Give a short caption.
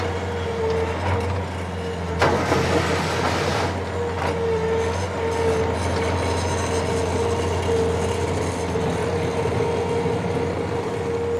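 Bobcat T450 compact track loader's 61 hp 2.4 L four-cylinder turbo diesel running steadily as the machine drives on its rubber tracks and works its bucket, with a wavering whine over the engine note.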